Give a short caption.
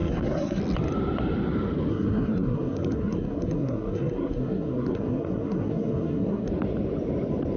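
Steady low rumble of wind on the microphone, with a few faint clicks.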